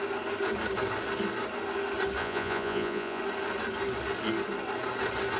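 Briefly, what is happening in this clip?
Bowl-lift KitchenAid stand mixer running steadily, its flat beater turning in an empty stainless steel bowl, with a few light clicks as the beater pushes a dime across the bowl bottom. The beater is set too low, with too little clearance to the bowl.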